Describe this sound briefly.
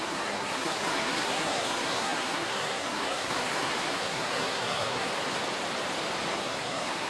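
Ocean surf breaking and churning over a rocky shore: a continuous rush of water that swells slightly as waves come in.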